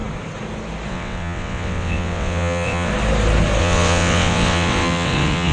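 An engine running steadily with a low rumble, getting louder through the second half.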